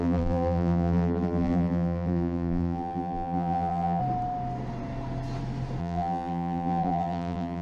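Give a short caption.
MAN NG 273 LPG articulated bus with Voith automatic transmission, heard from inside.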